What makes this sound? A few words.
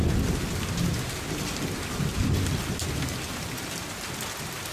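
thunderstorm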